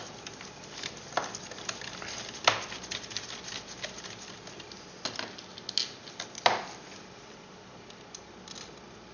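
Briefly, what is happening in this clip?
Irregular light clicks and taps of a hex screwdriver and small screws against the plastic back case of a Dell XPS 18 as the case screws are driven back in.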